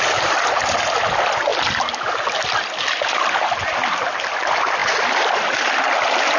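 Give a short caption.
Small waves lapping and splashing in the shallows at the shore: a steady trickling wash flecked with many small ticks of water.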